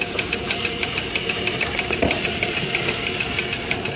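Brass chiming clock movement running on a test stand, its escapement ticking in an even, quick train of clicks, with one louder click about two seconds in.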